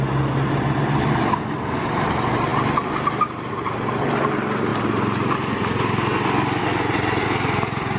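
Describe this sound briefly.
Yerf-Dog two-seat go-kart's 6.5 hp single-cylinder engine running steadily as the kart is driven.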